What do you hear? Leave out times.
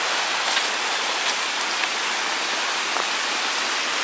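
Water of a rocky mountain stream rushing steadily over boulders.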